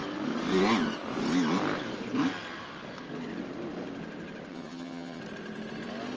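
Yamaha enduro motorcycle engine revving hard in three quick bursts, then running lower and steadier, with another rev rising near the end.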